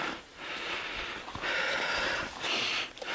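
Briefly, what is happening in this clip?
A person breathing and sniffing close to the microphone: a few short hissing breaths.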